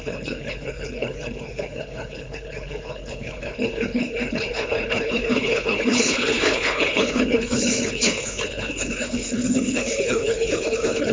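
River boat's engine running steadily with a low, even hum. From about halfway through, a rushing hiss joins it and the whole grows louder.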